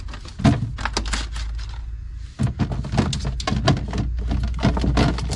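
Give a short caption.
Apples being set one by one into a clear plastic fridge crisper drawer.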